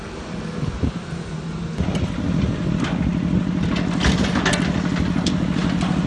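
Hydraulic excavator's diesel engine running, growing louder about one and a half seconds in as it works, with a run of scrapes and knocks from the bucket trimming the soil slope.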